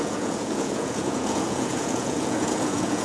street sounds in the afternoon, street vendors with handcarts, wheels made of ball bearings